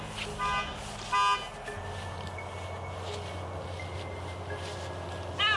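Pickup truck horn giving two short toots about a second apart, the second louder, followed by a steady low hum.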